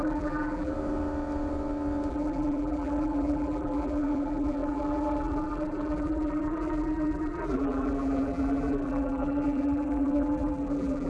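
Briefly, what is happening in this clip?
Kawasaki ZX-25R's inline-four engine with an Arrow exhaust, heard from the rider's seat under way, holding a steady high-revving note that climbs slowly.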